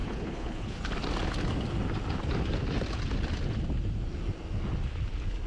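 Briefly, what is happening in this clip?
Wind buffeting the microphone as a mountain bike rides fast downhill on a dirt and gravel trail, with tyres hissing and crunching over loose stones in short stretches and a few sharp clicks and rattles from the bike.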